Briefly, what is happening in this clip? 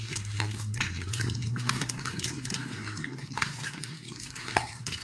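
A hand squishing raw chicken pieces through a thick yogurt-and-spice marinade in a bowl: an irregular run of wet squelches and splats over a low steady hum.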